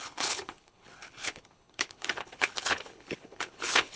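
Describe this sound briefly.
Paper being torn and crinkled by hand as an envelope is opened, in irregular rustling bursts with short pauses between them.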